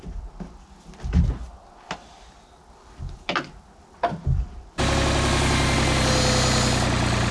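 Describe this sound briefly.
Several knocks of wood on wood as a squared log block is set and shifted on top of a hewn log wall.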